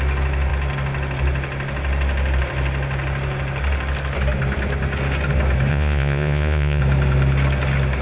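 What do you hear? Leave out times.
Mini excavator's diesel engine running, its level rising and falling with hydraulic work.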